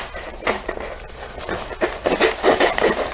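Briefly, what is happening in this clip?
Scissors cutting across a sheet of frisket masking film, with the plastic sheet crinkling.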